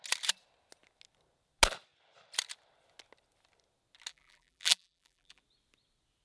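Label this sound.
shotgun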